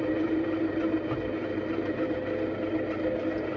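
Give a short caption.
A few small clinks.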